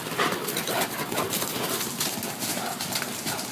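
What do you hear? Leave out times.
Two dogs running about on grass and dirt: faint, irregular patter and rustle of paws.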